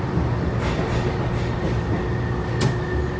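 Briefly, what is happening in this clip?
Electric local commuter train running, heard from inside the car: a steady low rumble of wheels on rail with a steady hum, broken by scattered clicks and clacks from the wheels.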